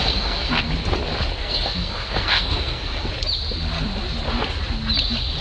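Steady high-pitched insect drone with short chirps about every second, over a low rumble. A few short, low grunt-like sounds come in the second half.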